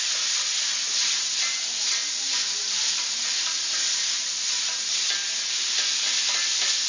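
Yakisoba noodles, cabbage and shrimp sizzling loudly on a hot teppan griddle as two metal spatulas toss and turn them, the spatulas scraping and clicking against the plate. The sound cuts off suddenly near the end.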